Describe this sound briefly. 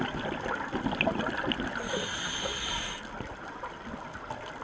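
Scuba regulator breathing underwater.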